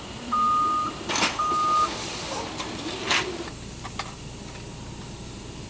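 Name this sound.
backup alarm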